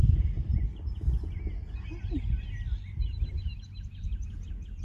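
Low, uneven rumble of wind buffeting the microphone, with several songbirds chirping in the background and one giving a quick trill of repeated notes a little past the middle.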